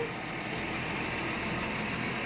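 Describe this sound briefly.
Heavy diesel construction machinery running steadily, a continuous unbroken engine noise.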